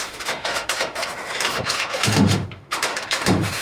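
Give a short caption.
Metal handling noise from a microinverter's steel mounting bracket being fitted onto a rail against corrugated metal cladding: irregular scrapes, rattles and knocks in bursts.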